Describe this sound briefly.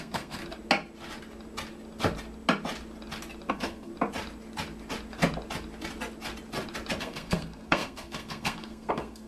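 Knife chopping on a cutting board.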